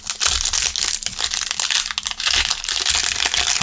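Foil wrapper of a 2020 Panini Select football card pack crinkling and tearing as it is ripped open by hand, a dense, uneven run of crackles.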